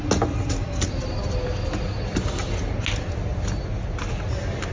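A few light plastic clicks and taps as a replacement laptop keyboard is pressed down into the plastic top case, with one sharper click about three seconds in, over a low steady background hum.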